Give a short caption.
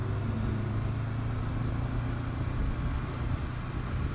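Honda CB500X parallel-twin engine running steadily at cruising speed, under road and wind rush.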